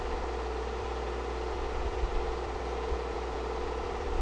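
Film projector running: a steady low motor-and-fan hum with a constant hiss and a faint steady tone above it.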